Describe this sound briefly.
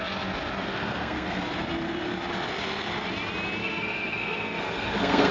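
Dirt-track race trucks' engines running hard around the oval, a steady mix of several engines at once.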